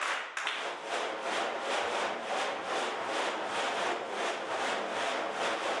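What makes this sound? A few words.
hand clapping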